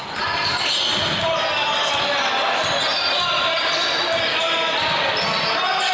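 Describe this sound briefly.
Basketball game in a large gym: the ball dribbling and bouncing on the hardwood court, mixed with untranscribed background voices of players and spectators, all echoing in the hall.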